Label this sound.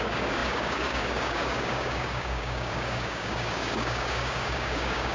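ocean waves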